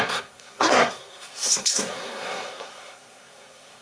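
A homemade wooden tailstock with a bolt-and-nut live center is handled and set down on a wooden lathe bed: three sharp wood-and-metal knocks and clinks in the first two seconds, the middle one loudest. A softer scraping follows as it is slid into place.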